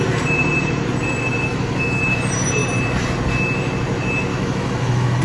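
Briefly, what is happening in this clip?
Fire engine backing up.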